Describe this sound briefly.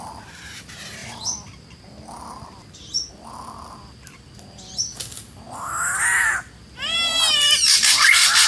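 Greater coucals calling: a few soft low notes.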